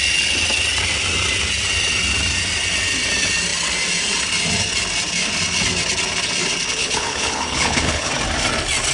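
Battery-powered Trackmaster Thomas toy engine running along its plastic track: a steady motor-and-gear whir with a thin high whine and a low rumble.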